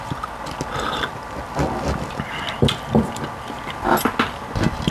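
Close-miked eating sounds of toast and fried eggs: soft chewing and mouth noises, with a few sharp clicks of a knife and fork against plates, the sharpest about three seconds in.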